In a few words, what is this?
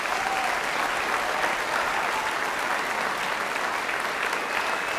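audience applause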